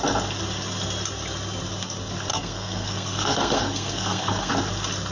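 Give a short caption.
Batter-coated capsicum and French beans deep-frying in hot oil in a wok.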